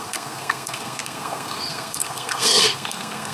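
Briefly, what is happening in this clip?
Soft wet squelches, scuffs and scattered small clicks as gloved hands work pearls out of the flesh of an opened pearl mussel.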